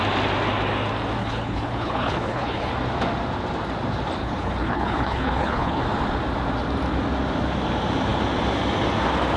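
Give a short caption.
Heavy Tatra 815 military trucks driving slowly past one after another, their diesel engines running steadily.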